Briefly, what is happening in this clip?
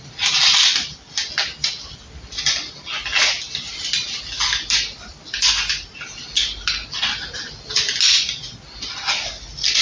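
Recoil starter of a Subaru lawnmower engine being turned by hand to wind its spring: a run of irregular scraping and rasping noises as the pulley rubs against its housing.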